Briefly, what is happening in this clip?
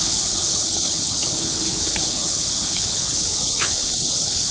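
Cicadas droning in a steady high-pitched hiss, with a few faint light ticks.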